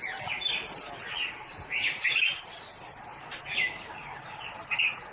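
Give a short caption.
Red-vented bulbul chirping: short, sharp calls repeated at irregular intervals.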